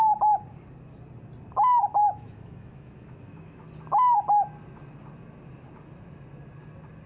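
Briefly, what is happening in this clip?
Zebra dove (perkutut) calling.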